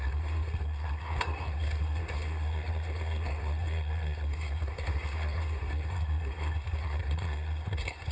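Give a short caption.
Go-kart powered by a Triumph 955cc fuel-injected inline-three motorcycle engine, running under way with the revs rising and falling.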